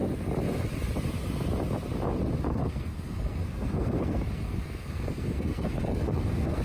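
Wind gusting on the microphone over waves breaking on the shore, in uneven surges.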